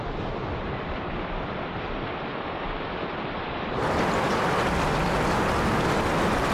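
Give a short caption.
Whitewater rushing and splashing past a kayak's hull as it runs a river rapid, heard close to the water.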